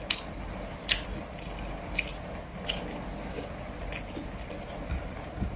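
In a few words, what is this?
chewing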